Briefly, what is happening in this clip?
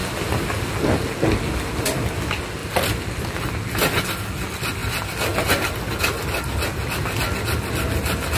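Hacksaw cutting through a storm-broken jackfruit branch with quick, even back-and-forth strokes.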